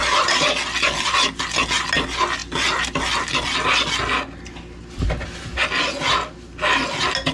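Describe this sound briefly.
A fork beating melted butter and granulated sugar in a small metal saucepan.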